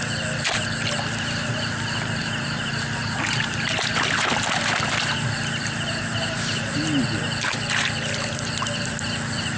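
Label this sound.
insects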